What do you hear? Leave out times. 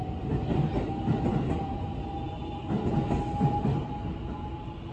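Five-car 5000 series Marine Liner electric train pulling out and accelerating past. Its traction motor whine rises slowly in pitch, over a low rumble and the clack of wheels on the rail joints.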